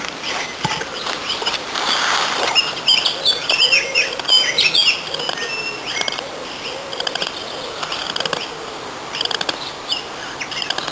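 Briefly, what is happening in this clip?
Gary Mills Patriot bushcraft knife carving a notch into a hazel stick.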